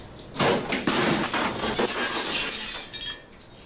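Glass smashing and shattering in a loud crash that starts about half a second in and goes on for about three seconds.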